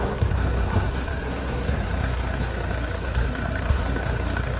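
Fumetsu 30 HP tractor's 1.6-litre three-cylinder diesel engine running steadily at low revs, with a steady high whine over it.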